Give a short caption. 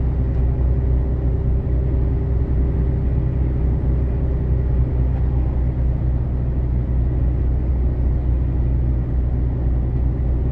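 Steady low drone of engine and tyre noise heard inside a vehicle's cab cruising at highway speed.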